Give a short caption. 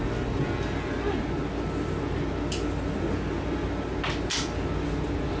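Electric hair clippers running with a steady buzz as they cut a small boy's short hair.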